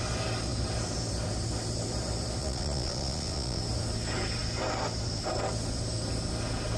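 Small handheld butane torch burning steadily, a thin high hiss as its flame scorches the edges of carved lettering in pine. A low steady hum runs underneath, and a few brief soft scuffs come a little past the middle.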